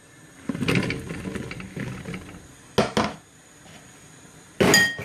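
Chopped garden eggs poured into a stainless steel pot, the pieces tumbling and knocking against the metal for about two seconds. Then two sharp metallic knocks, about two seconds apart, the second ringing briefly.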